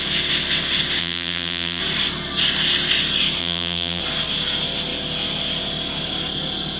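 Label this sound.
handling noise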